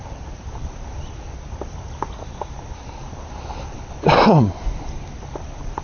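About four seconds in, one short vocal sound slides down in pitch, the loudest thing here. Under it runs a low outdoor background with faint scattered ticks and a steady high insect drone.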